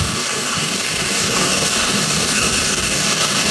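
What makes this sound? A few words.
air tank drain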